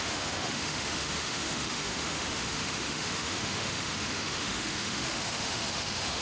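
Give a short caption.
Steady rushing of a waterfall pouring over a rock ledge and splashing onto the rocks and pool below.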